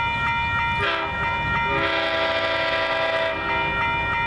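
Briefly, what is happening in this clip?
An LIRR train's multi-chime air horn sounding the grade-crossing signal: two long blasts, a short one and a final long one as the train approaches the crossing.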